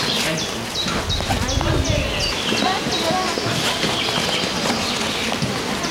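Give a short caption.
Birds at a common chaffinch nest calling with short, high notes repeated irregularly.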